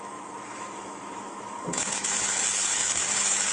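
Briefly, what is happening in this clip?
Wire-feed (MIG) welder.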